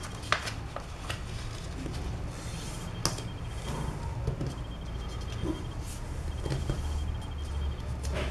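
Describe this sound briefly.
A sheet of A4 paper being folded and creased by hand on a table: scattered crinkles and soft taps over a low steady hum.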